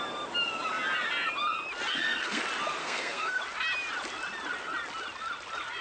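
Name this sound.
seagull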